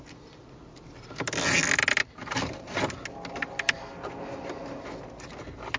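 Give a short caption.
Hands handling wiring and plastic parts inside a car's dashboard radio cavity: scattered clicks and rustling.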